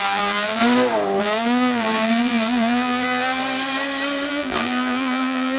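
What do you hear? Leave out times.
Suzuki Swift rally car's engine revving hard as it passes close by and accelerates away up the road.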